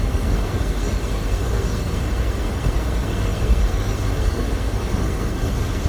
Recorded: February 2022
Location: Volcanoes National Park, Hawaii
Content: Bird calls and songs in rainforest